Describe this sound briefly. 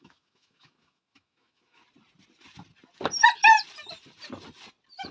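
Puppies at play.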